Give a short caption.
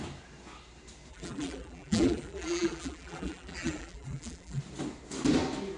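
Bare feet thudding on a folding gym mat and floor as children run and leap.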